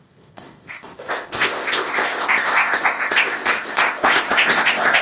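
Small audience applauding: a few scattered claps at first, then the applause quickly builds to a full, steady clapping.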